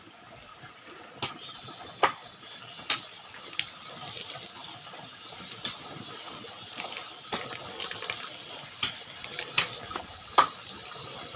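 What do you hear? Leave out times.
Running water falling from a spout onto a bathing person and splashing on a bamboo-slat floor, with a steady hiss and many short, sharp splashes scattered through it.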